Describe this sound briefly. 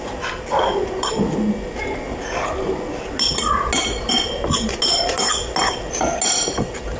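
Metal spoon clinking and scraping against a ceramic plate while scooping up fried rice.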